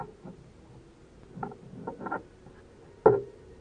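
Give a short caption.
Handling of a small plastic quadcopter drone: light clicks and scrapes as a part is worked onto a motor arm.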